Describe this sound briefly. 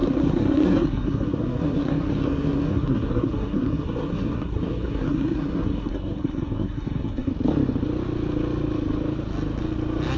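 Off-road dirt bike engine running at a fairly steady pace on a bumpy trail, heard from the bike itself, with scattered knocks and clatter.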